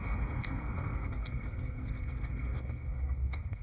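Small metal parts (screw, washer, nut) clicking and tapping against an aluminium plate as a diode holder is assembled by hand: one sharp click about half a second in, a softer one a second later, then a few faint taps, over a faint low hum.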